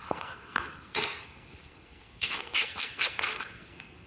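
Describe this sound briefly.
Light plastic handling: clicks and scrapes as a small plastic jar of pink beads is taken from a pink bunny-shaped plastic holder and its cap is worked open.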